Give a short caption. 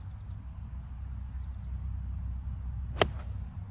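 Gap wedge striking a golf ball on a full approach swing.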